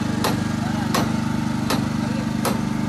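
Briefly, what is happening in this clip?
Small engine of a rail coach screw machine running steadily.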